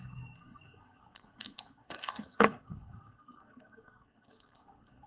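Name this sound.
candy wrapper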